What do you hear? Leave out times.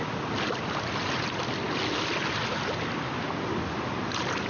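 Water splashing and lapping around a kayak's hull as it is paddled along, with a few louder paddle splashes.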